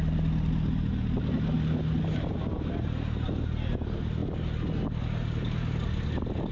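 Car engine idling steadily, a low even hum whose pitch shifts slightly a little under two and a half seconds in.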